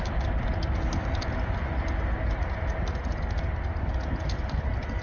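Small cardboard fire crackling faintly, with scattered small ticks and pops over a low steady rumble.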